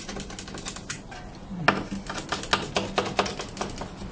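Stanley knife blade cutting back the old polyurethane bonding seal along the edge of a glass pane: a quick run of crisp clicks and snicks. After a brief pause just over a second in, louder strokes follow at about three or four a second.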